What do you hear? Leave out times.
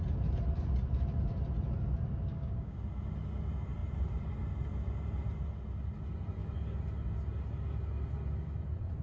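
Steady low rumble of a bus on the move, heard from inside the cabin: engine and road noise.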